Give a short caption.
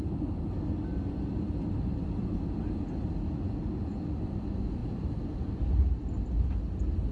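Cabin noise of an Airbus A319 landing, heard from a window seat over the wing: a steady low rumble of engines and rushing air.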